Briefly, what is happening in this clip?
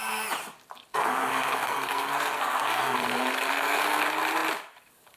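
Electric blender pureeing thawed cherries.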